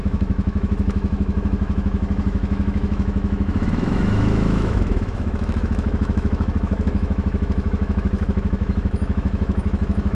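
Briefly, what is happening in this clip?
Tractor engine running steadily.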